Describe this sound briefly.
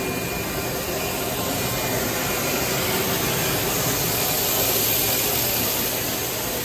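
Plastic spiral hose extrusion line running: steady machine noise, an airy hiss over a hum with a faint steady whine.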